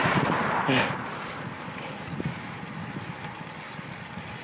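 Wind rushing over the microphone of a handheld camera on a moving bicycle, loudest for about the first second, then a steady, quieter rush.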